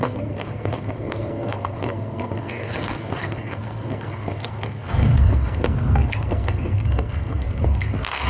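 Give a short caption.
A person biting and chewing crunchy kerupuk crackers with fried rice, many crisp crunches.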